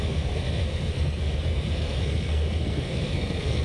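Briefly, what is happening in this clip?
Loud, steady rushing of water pouring over a small ledge waterfall into shallow river rapids, with a strong low rumble.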